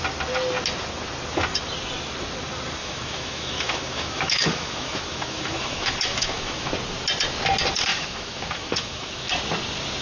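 Irregular sharp knocks and clicks, the loudest cluster about four seconds in: a ladder and a log rafter pole knocking as a man climbs the ladder carrying the pole.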